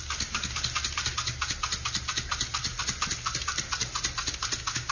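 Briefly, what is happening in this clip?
Shaker of crushed red pepper shaken in quick, steady strokes: a continuous fast rattle of flakes against the container, over a low steady hum.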